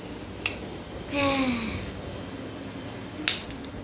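Plastic water bottle clicking as it is handled: one sharp click near the start, then another sharp click near the end followed by a few quick smaller clicks. Around the middle there is a short vocal sound that falls in pitch.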